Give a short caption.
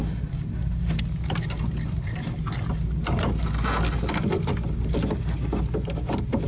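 Gloved hands handling plastic inkjet printhead parts and ink tubes: scattered small clicks and rustles over a low steady hum.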